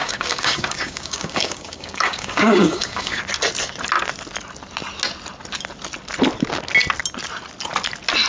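Close-up eating: chewing, lip-smacking and tearing of whole chicken by hand, heard as scattered small clicks and wet smacks, with light clinks of metal chains and rings. A short murmur of voice about three seconds in.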